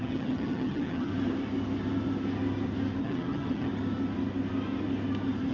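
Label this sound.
machine hum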